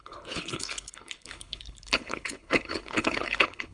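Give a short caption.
Close-miked chewing of a mouthful of fried chicken, with crisp crunching crackles.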